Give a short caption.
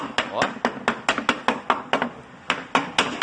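Hammer blows on a hardwood block held over a cylinder liner, driving the wet liner down into a tractor engine block.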